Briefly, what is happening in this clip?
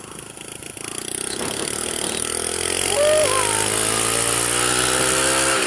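Honda C90's 90cc single-cylinder four-stroke engine pulling away with two people aboard.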